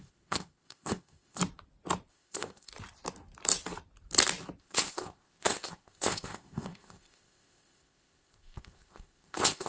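A large batch of fluffy slime being squished, poked and pulled apart by hand, making short sticky squishes about two a second. They stop for about a second and a half near the end, then start again louder.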